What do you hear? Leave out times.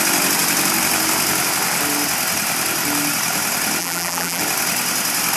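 ULPower UL260i aircraft engine on its first run, turning the propeller at a steady speed.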